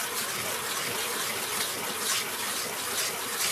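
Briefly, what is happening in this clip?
A stone rubbed by hand on a wet abrasive lap disc, making a steady scraping as its cut face is ground flat.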